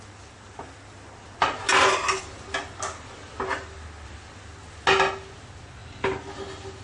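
Metal tongs and a frying pan clanking as pieces of grilled octopus are lifted out and plated: several sharp clanks, the loudest about two seconds in and another about five seconds in, some followed by a short metallic ring.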